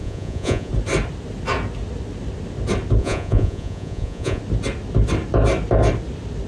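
A pastel pencil scratching across pastel mat paper in short, quick strokes, laying in cat fur. There are about a dozen light strokes at an uneven pace, and the loudest two come about five and a half seconds in.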